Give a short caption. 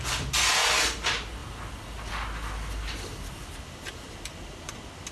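Small precision screwdriver backing the screws out of a Samsung C3510 Genoa phone's plastic case: faint scattered clicks and scrapes of the tool on the screws and housing.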